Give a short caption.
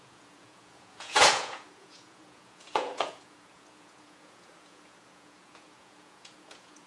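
Snow crab shell being cracked and broken apart by hand close to the microphone.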